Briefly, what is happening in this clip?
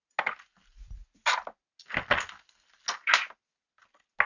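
A plastic zip-lock bag rustling and crinkling in the hands, with light clicks of metal tweezers and small metal washers and rings as they are dropped into the bag.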